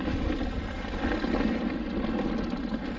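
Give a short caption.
Mountain bike riding down a dirt singletrack: steady low rumble of wind on the microphone and tyres rolling over dirt and gravel, with an occasional knock from the bike going over bumps.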